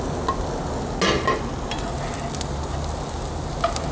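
Diced portobello mushrooms frying in butter in a hot cast iron skillet, stirred with a wooden spoon. Two sharp knocks of a utensil against the pan come just over a second in, with a few lighter clicks later.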